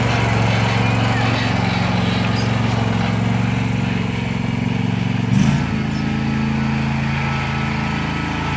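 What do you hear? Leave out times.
Engine of an Exmark Turf Tracer 48-inch walk-behind commercial mower running steadily while the mower is driven across the lawn.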